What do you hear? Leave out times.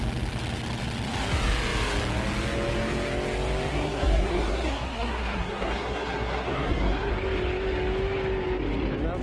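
Two street drag cars launching at full throttle and racing away.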